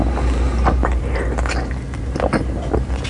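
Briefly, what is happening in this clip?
A large mouthful of Xylitol chewing gum chewed close to a clip-on microphone: irregular wet clicks and smacks over a steady low hum.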